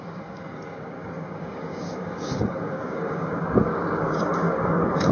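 Jet engines of Rockwell B-1B Lancer bombers running at taxi power, a rushing noise that grows steadily louder as they come nearer, with two brief thumps near the middle.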